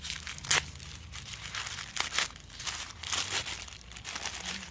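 White tissue paper crinkling and rustling as hands unwrap it from a packed candle, with a run of small crackles and a sharper crackle about 0.5 s in and again around 2.2 s in.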